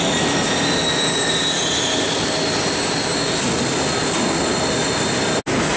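Milking parlour machinery running: a loud steady hiss with thin high-pitched whines over it, cutting out for an instant near the end.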